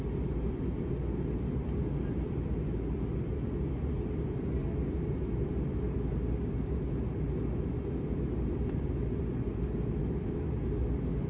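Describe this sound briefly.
Steady cabin noise of an Airbus A320-232 in flight: an even low rumble of airflow and engines.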